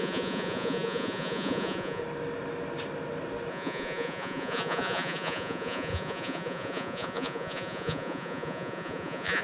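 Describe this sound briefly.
Clinks and knocks of utensils and dishes on a kitchen counter.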